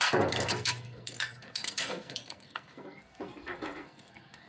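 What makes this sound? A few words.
knocking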